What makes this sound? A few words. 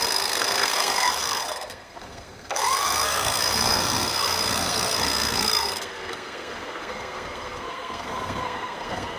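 winch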